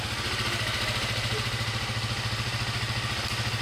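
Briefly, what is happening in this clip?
Brand-new KTM 200 Duke's single-cylinder four-stroke engine idling steadily on its first start out of the crate, running on a temporary unlock of its transport lock.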